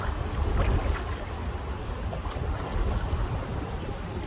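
Wind rumbling on the microphone over a steady wash of water, with a few faint light knocks, on a kayak trip on the river.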